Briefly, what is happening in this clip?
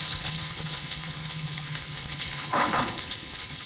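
Chopped garlic sizzling in hot oil in a nonstick kadai.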